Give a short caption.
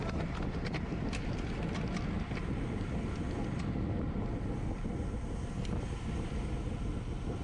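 Steady wind noise rushing over the microphone of a camera on a racing bicycle moving at speed, heaviest in the low end, with road and riding noise underneath.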